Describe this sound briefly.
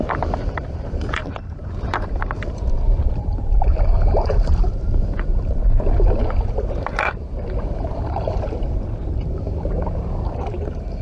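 Irregular knocks and clicks of gear and paddle against a fishing kayak's hull as the angler handles things aboard, over a steady low rumble.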